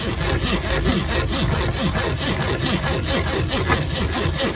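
A spoon scraping quickly back and forth, pressing blended lentil soup through a metal strainer in repeated rubbing strokes.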